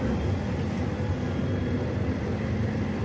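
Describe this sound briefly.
Scania DC09 five-cylinder inline diesel of a Scania K250 UB city bus running, heard from inside the bus, a steady low engine note with cabin and road noise.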